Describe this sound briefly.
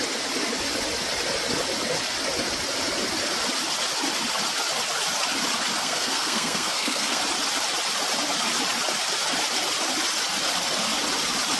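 Shallow stream running over rock: a steady rush of water.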